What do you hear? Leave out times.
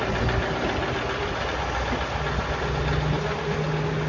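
KiHa 2004 diesel railcar running along the track and moving away, its diesel engine making a steady low hum.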